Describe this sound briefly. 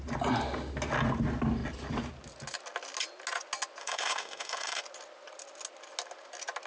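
Scattered light clicks and small metallic rattles of hands handling the Bosch plunge router and its fittings mounted under the table.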